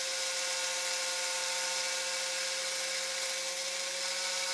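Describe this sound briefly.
Electric power sanding tool running steadily against wood: a steady motor whine over the hiss of abrasive on the carving, its pitch shifting slightly a couple of times.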